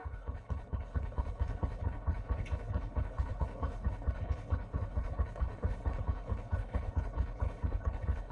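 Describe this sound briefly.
Lanz Bulldog single-cylinder hot-bulb two-stroke engine idling with a steady, even chugging beat.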